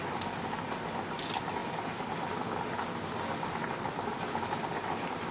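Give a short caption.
Pot of sweet potatoes simmering on the stove: a steady bubbling crackle of the cooking liquid.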